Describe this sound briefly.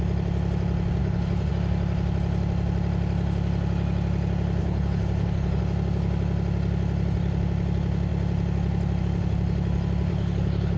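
Mini excavator's small engine idling steadily.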